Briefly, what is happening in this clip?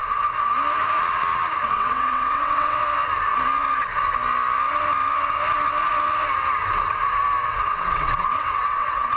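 Autocross race car's engine at racing speed, heard through a bonnet-mounted onboard camera: the revs climb and drop again and again as it accelerates, shifts and brakes for corners on the dirt track.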